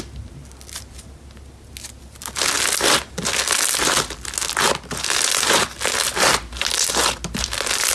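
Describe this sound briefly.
Foam slime packed with foam beads being squeezed and kneaded by hand, giving dense, crunchy crackling.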